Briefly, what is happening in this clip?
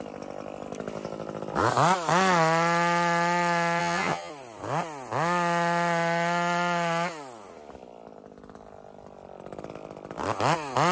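Modified Echo 2511 top-handle chainsaw, a 25 cc two-stroke, revved to full throttle again and again.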